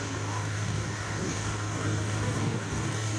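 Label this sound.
tractor engine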